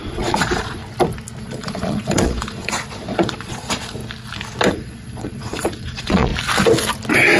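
Several sharp knocks and clicks at uneven intervals, with a rustling scrape near the end, from handling around the opened rear doors of a camper van.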